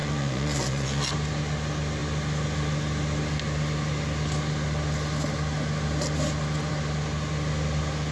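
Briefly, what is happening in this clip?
A steady low motor hum with a few clicks.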